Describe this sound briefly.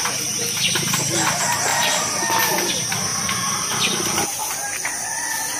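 Backyard chickens.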